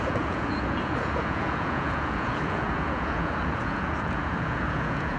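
Steady outdoor background noise, with a single sharp thump near the end.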